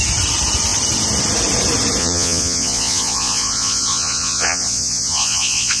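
Insects buzzing in a steady, high-pitched chorus, with a couple of sharp clicks about four and a half and five and a half seconds in.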